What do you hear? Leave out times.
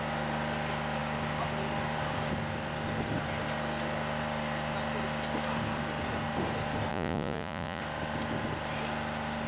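A large engine running steadily at constant speed, with voices of people around it.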